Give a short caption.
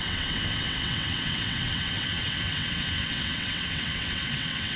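Pen-style tattoo machine with a needle cartridge running steadily while packing red ink into skin: a continuous buzz with a thin, high whine held at one pitch.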